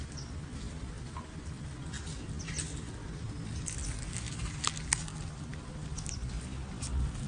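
Stray cats crunching dry kibble: irregular small crunches and clicks, busiest in the middle, over a low steady rumble.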